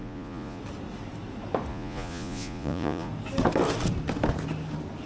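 A few knocks and clatters of kitchen work at a counter, the loudest about three and a half seconds in, over a low steady hum.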